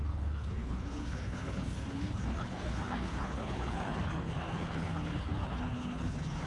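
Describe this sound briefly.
Road traffic: cars and motorbikes passing on a street, with engines running and steady traffic noise throughout.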